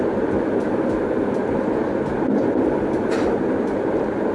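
A steady rushing background noise, with a light knock about two and a half seconds in and a click a little later as the thin titanium stove plates are handled.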